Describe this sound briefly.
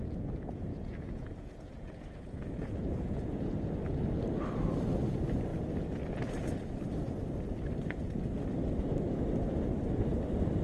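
Wind buffeting the microphone and the rumble of a mountain bike's tyres on a dirt singletrack at speed. The noise stays loud and dense, with a few faint clicks and rattles from the bike.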